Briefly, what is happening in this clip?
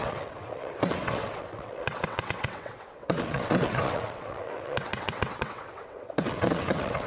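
Zeus King Midas 35-shot firework barrage cake firing shot after shot.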